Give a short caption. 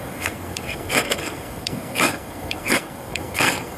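A ferro rod (fire steel) being struck again and again into tinder.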